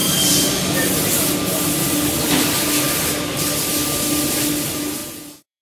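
QUICK CNC router with an air-cooled 9.6 kW HSD spindle, milling a sheet of board. A steady hissing whine with a low hum that pulses about twice a second; it cuts off suddenly near the end.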